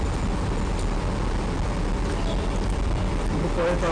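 Loud, steady low rumble of air buffeting the microphone, drowning the room; a man's voice comes in near the end.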